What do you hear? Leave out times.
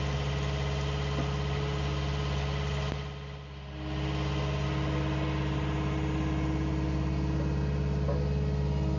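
Cat 262D skid steer's diesel engine running steadily under throttle.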